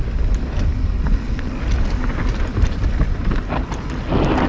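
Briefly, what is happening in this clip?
Mountain bike riding down a rough dirt trail: wind buffeting the microphone over the rumble of tyres, with frequent clicks and knocks from the bike rattling over the ground.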